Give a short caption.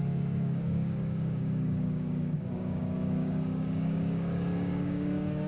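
Ferrari 348's V8 engine heard from inside the cabin while driving, its pitch rising and falling with the throttle.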